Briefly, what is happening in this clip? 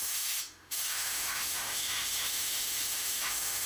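Compressed air blasting from an air-compressor blow gun as it blows dirt out of a chainsaw: long loud hissing bursts that cut off sharply and start again several times.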